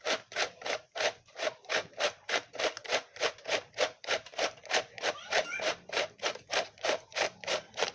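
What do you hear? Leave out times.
Homemade cord reel made from a plastic can being cranked to wind in its extension cord.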